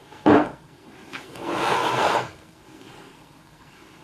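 A sharp knock about half a second in, then about a second of rubbing and scraping as a mirror is shifted on the desk.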